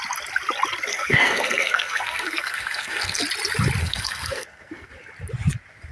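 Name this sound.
flowing water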